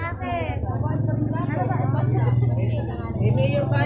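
People talking over the steady low hum of a running vehicle engine, which grows stronger about a second in.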